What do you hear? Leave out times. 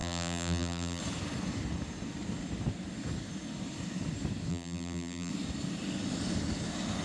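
Airbus H145 helicopter's twin turboshaft engines running on the ground.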